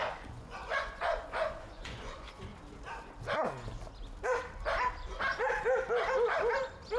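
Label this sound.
dogs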